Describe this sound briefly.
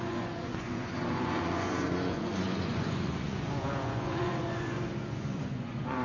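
Ferrari Formula One car engines revving in the pit lane, the pitch climbing and falling again and again with several engines overlapping.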